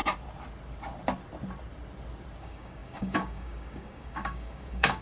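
Scattered light clicks and taps, about a second apart, from a small piston air compressor and its parts being handled during repair. The sharpest tap comes near the end.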